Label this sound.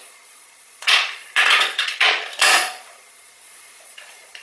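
ratchet wrench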